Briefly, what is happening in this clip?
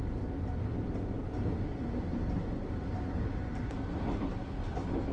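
Running noise of an EMU1200 Tze-Chiang electric multiple unit at speed, heard from inside the car: a steady low rumble with scattered faint clicks of the wheels over the rails and a faint steady whine.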